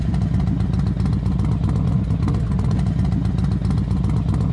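Motorcycle engine running loud and steady at idle just after starting, its exhaust pulses coming in a rapid, slightly uneven beat.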